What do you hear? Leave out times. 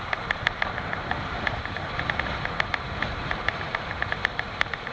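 Wind buffeting the microphone and the bike's tyres rumbling over a rough, potholed road as it rolls downhill, with many small clicks and rattles.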